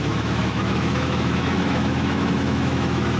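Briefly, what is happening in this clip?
Sonalika DI-50 RX tractor's diesel engine running steadily as the tractor drives along, heard from the driver's seat beside the upright exhaust stack.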